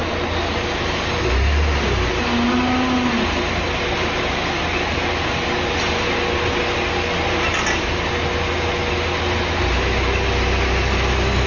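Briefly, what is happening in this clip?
Tractor engine running steadily as its front loader lifts and carries a straw bale.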